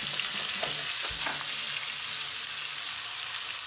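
Freshly added chopped onions sizzling in hot oil in a wok, a steady hiss with scattered small pops.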